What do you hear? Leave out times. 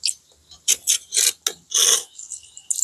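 Close-up sounds of a person eating deep-fried fish and rice with his hands: irregular crunchy chews and mouth smacks.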